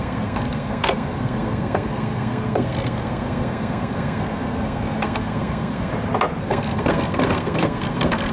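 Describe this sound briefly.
Ratchet wrench and metal tool clicks and knocks on a car's door hinge bracket bolts as they are tightened, in scattered bursts over a steady low hum.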